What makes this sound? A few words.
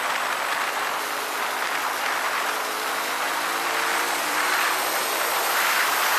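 motorcycle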